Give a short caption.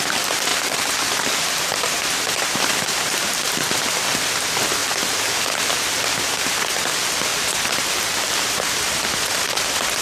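Small gas-canister camping stove burning with a steady rushing hiss under a pot of water.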